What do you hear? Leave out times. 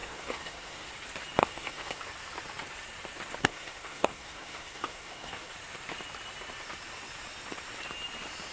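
Steady rain falling on wet forest ground.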